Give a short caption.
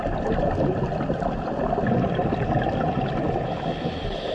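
Scuba breathing heard underwater.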